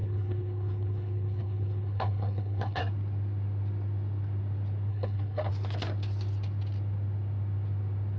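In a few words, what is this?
spoon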